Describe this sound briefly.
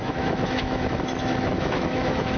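Purse-seine fishing boat's engine and deck machinery running with a steady hum, under a continuous rush of wind and water.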